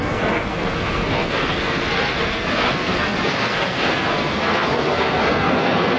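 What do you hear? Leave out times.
Canadair CT-114 Tutor jets, each with a single turbojet, passing overhead.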